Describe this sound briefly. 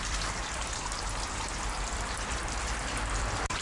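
Steady trickling, splashing water.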